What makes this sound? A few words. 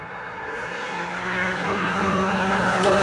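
car engine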